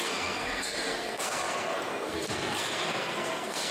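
Echoing badminton hall: a murmur of distant voices with sharp knocks of rackets striking shuttlecocks on the courts, the loudest about three and a half seconds in.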